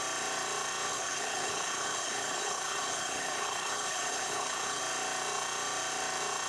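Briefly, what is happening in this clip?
A motor running steadily in the background, an even mechanical whir and hiss that does not change.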